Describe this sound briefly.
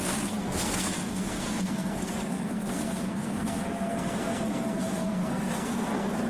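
Electric tram running on its rails, heard from inside the car.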